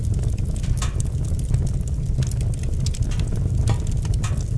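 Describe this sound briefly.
Wood fire in a fireplace crackling, with irregular snaps and pops over a steady low rumble.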